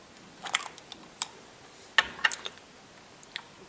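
Light, irregular clicks and taps of small plastic rods being handled and stacked on a hard, glossy work surface between metal pliers, some of them coming in small clusters.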